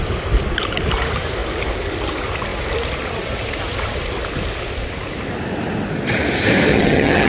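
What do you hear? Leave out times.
Sea surf breaking on a beach, with wind buffeting the microphone.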